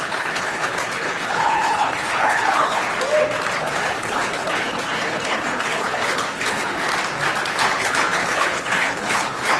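Concert audience applauding steadily, with a few voices calling out from the crowd early on.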